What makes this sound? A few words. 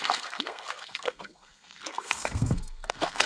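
water splashing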